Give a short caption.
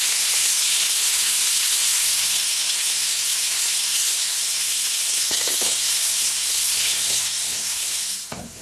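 Pork steaks and bacon sizzling on a hot smoker grill grate, a loud steady hiss.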